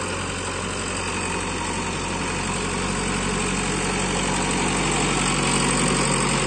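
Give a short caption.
JCB 3DX backhoe loader's diesel engine running while the front loader bucket digs and lifts earth.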